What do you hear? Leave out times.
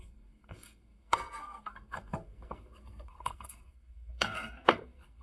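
A screwdriver turning out the screws of a Schiit Magni 3's aluminium case, making small scrapes and clicks.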